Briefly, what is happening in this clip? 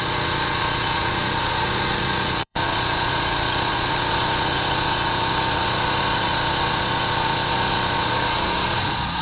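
High-pressure sewer jetter's engine-driven pump running steadily as the nozzle hose is fed down a drain line. It is a constant mechanical hum.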